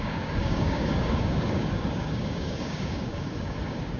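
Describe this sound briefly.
Heavy surf breaking against concrete tetrapod breakwater blocks: a continuous low rumbling roar of waves and spray.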